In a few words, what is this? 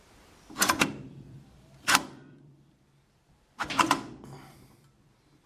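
coin slide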